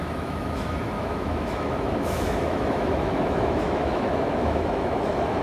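Kawasaki-built SEPTA B-IV subway train starting to pull away from the platform. A steady tone and a few clicks give way to a brief hiss about two seconds in, then the rumble of motors and wheels grows louder as the train gathers speed.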